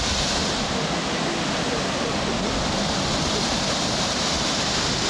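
Steady rushing of Bambarakanda Falls, Sri Lanka's tallest waterfall, heard close by, with a low, uneven rumble underneath.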